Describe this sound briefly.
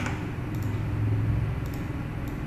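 Computer keyboard keys clicking in short, irregular clusters as text is copied and pasted between files, over a steady low hum.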